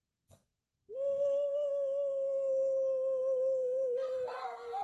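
Shih tzu howling: one long, steady howl starts about a second in and holds its pitch for about four seconds, then a second, wavering howl joins near the end and the pitch breaks up and down.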